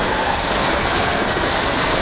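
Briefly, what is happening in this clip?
Airflow rushing over the microphone of a camera riding on a radio-controlled hotliner in flight.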